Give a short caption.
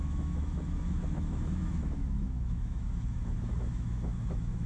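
JAC truck's engine running on the road.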